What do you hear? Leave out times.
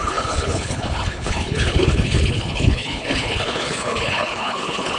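Electric scale RC rock crawler's motor and drivetrain whining, rising and falling with the throttle as it climbs over rock.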